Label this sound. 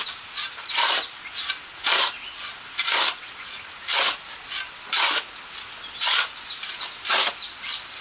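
strikes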